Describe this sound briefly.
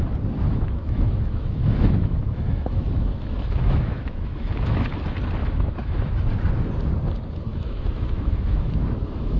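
Wind buffeting the microphone of a handlebar-mounted action camera as a hardtail mountain bike rolls along a dirt singletrack: a continuous rough rush of wind over low rumbling tyre and trail noise.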